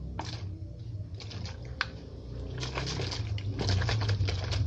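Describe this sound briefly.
Yellow-tinted water sloshing in a closed plastic bottle shaken rapidly, after a few separate knocks of the bottle being handled.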